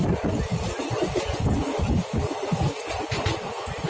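Wind buffeting a phone microphone: a gusty low rumble that keeps cutting in and out.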